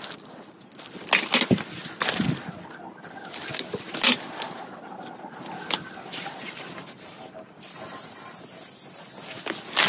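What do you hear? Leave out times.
Plastic packaging crinkling and rustling in short bursts as bagged spare parts are handled, with several sharp clicks and light knocks of the parts against each other.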